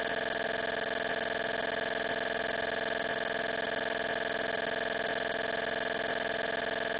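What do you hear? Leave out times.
A steady hum of several fixed pitches, holding one level without change.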